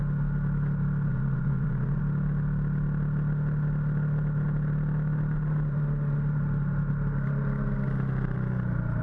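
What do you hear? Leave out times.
Ducati motorcycle engine running on the road, heard from a camera mounted on the bike.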